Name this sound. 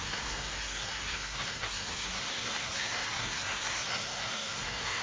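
gravel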